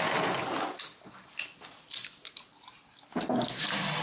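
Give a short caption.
Dishes clattering: a ceramic bowl set down on a wooden table, with several sharp knocks and clinks.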